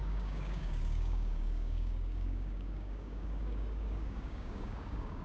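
A small car driving slowly past on a brick-paved street, its tyres rumbling over the pavers, over a steady low rumble.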